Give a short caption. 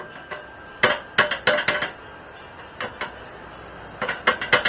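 Steel tubing of a go-kart frame being struck metal on metal, as with a hammer, in several bursts of sharp taps.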